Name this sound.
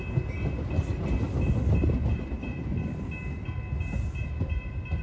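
train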